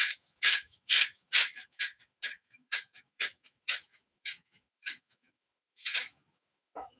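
Hand-twisted pepper grinder grinding black pepper in short, gritty strokes about two a second, slowing and stopping a little after halfway, with one last twist a second later.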